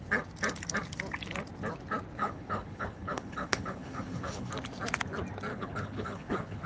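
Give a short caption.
Domestic ducks quacking and chattering as they drink and dabble their bills in a tub of water.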